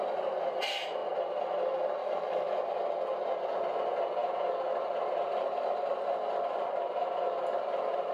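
Electric drive motor and gearbox of an RC MAZ 537 8x8 model truck whirring steadily as it drives slowly along a trailer deck, with a brief hiss about half a second in.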